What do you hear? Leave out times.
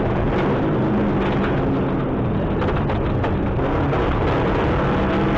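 Subaru Impreza rally car's flat-four engine running hard at speed on a rally stage, very loud, its pitch wavering slightly, with scattered knocks over it.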